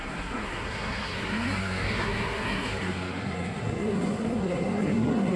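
A motor vehicle's engine running with a steady low hum, growing gradually louder.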